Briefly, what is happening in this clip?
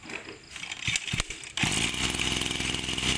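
Small 20 cc two-stroke brush cutter engine with an electric starter. It starts, runs, and its pitch rises and falls as the throttle is opened and released.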